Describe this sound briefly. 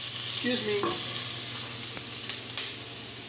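Chopped onion, garlic and carrot sizzling in olive oil in a nonstick pot, a steady frying hiss, while a wooden spoon stirs them and knocks against the pot now and then.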